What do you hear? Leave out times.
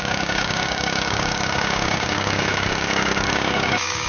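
Tamping rammer running as it pounds soil.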